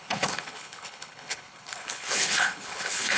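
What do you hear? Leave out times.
A phone's ringback tone heard through the handset's loudspeaker while the call rings out.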